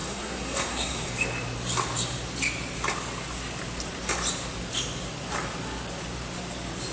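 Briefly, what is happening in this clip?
Tennis rally on an indoor hard court.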